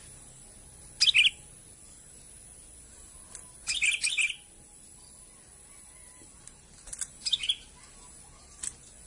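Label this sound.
bulbul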